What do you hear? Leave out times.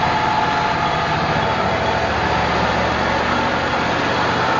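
Wood-Mizer horizontal band sawmill running steadily, its engine and band blade sawing along a 16-foot flitch to edge it.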